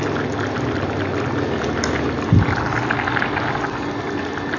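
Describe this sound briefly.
Pot of braised fish simmering in its broth, a steady bubbling over a low steady hum.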